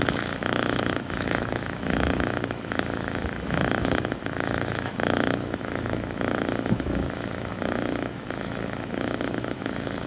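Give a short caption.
Grey-and-white kitten purring steadily, a continuous pulsing purr.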